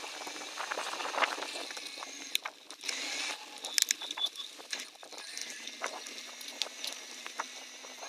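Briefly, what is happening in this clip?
Bicycle riding along a woodland dirt trail.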